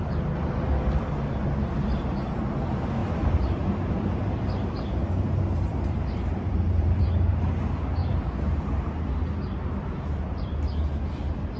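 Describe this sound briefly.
Steady low rumble of street traffic outdoors, with faint scattered small clicks over it.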